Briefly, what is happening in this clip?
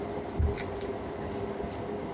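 Slime being kneaded and stretched between the hands, giving faint scattered clicks and small squishy pops.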